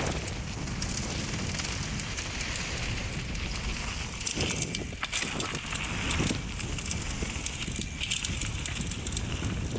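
Mountain bike descending a dirt and gravel trail: wind buffeting the microphone and tyres crunching over loose dirt, with scattered clicks and rattles from the bike over bumps.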